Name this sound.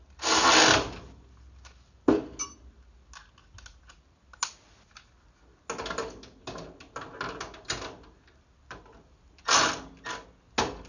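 drill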